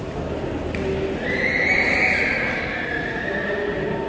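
A single long high-pitched cry lasting about two seconds, starting about one and a half seconds in and sliding slightly lower as it fades.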